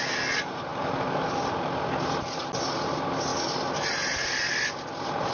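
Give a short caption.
Wood-turning lathe running with a steady motor hum while the spinning wooden vase is worked by hand, rubbing and scraping against the turning wood. The scraping gets louder and hissier in several short stretches.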